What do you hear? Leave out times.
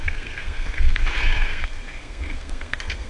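Mountain bike rolling fast down a loose gravel trail: tyres crunching over stones, with irregular clicks and rattles from the bike and a low wind rumble on the microphone.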